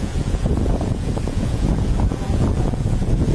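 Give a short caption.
Loud, gusty wind noise buffeting the microphone, a heavy rumble that rises and falls throughout.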